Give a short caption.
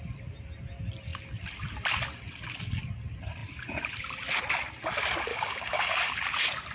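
Water splashing and dripping.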